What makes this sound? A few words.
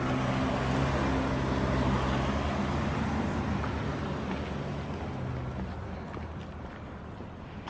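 vehicle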